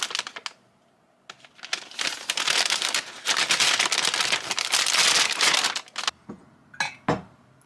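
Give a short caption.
Paper bag and plastic wrap crinkling as a bag of wrapped donuts is opened and a donut is unwrapped by hand.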